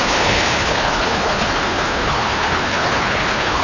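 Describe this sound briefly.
Steady rushing noise of storm wind and sea, swelling gently now and then.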